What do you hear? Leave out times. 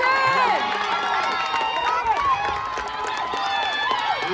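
Grandstand crowd of spectators at a track race: many overlapping voices talking and calling out at once, with the noise rising in places.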